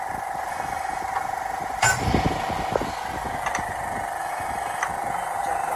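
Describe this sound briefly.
Engine oil poured from a plastic jug through a plastic funnel into a car engine's oil filler, faint under a steady hum.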